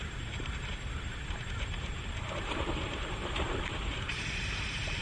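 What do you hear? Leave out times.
Water splashing as large Fila Brasileiro dogs swim and wade, over a steady background hiss.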